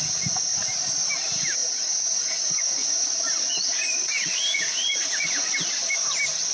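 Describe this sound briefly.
Outdoor grassland ambience: a steady high-pitched insect drone.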